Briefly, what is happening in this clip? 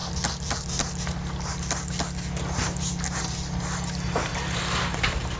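Light clicks, rustles and a few brief hisses at irregular moments as a long strip of plastic drywall L-trim is handled and wetted from a water bottle to activate its adhesive, over a steady low hum.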